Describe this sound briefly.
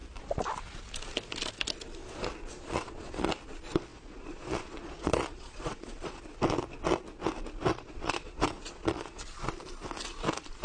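A person crunching and chewing mouthfuls of frozen shaved ice close to a clip-on microphone: a dense, continuous run of crisp cracks and crackles.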